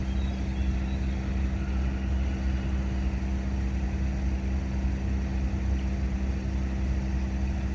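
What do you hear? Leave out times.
A car idles at a closed level crossing under a steady low rumble and a constant low hum.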